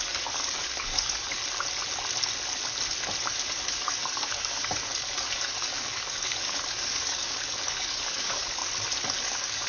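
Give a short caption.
Flour-coated chicken pieces deep-frying in hot oil: a steady sizzle with small scattered crackling pops.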